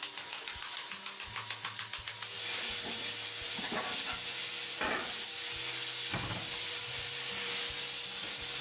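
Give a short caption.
Freshly set hot steel buggy tire hissing and sizzling as it is cooled with water, the steam hiss steady.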